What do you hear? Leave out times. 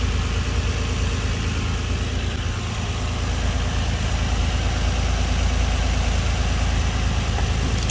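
Nissan Maxima's 3.5-litre V6 idling steadily, heard from the open engine bay.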